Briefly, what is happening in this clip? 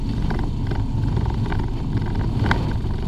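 Cessna 152's four-cylinder Lycoming engine and propeller droning steadily, heard inside the cockpit on final approach and landing.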